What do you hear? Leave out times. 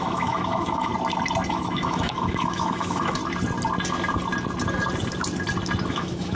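Lime juice dripping and splashing lightly into a bowl of water as a lime is squeezed over it, small irregular drips, over a steady low hum.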